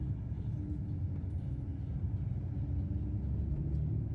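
Steady low engine and road rumble heard from inside a moving vehicle, with a faint engine hum on top.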